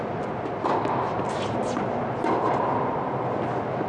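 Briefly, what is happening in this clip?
Tennis racquets hitting a ball back and forth in a long rally.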